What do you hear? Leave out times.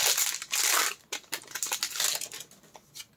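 Foil wrapper of a Pokémon trading card booster pack crinkling as it is handled and opened.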